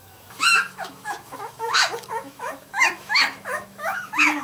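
A litter of newborn livestock guardian dog puppies whimpering and squealing, short high calls coming about three a second from about half a second in.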